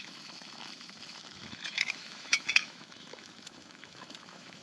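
Water at a rolling boil in a small metal camping pot, a steady bubbling hiss, with a few sharp metallic clinks about two to three seconds in as the pot lid is set down and the handle taken.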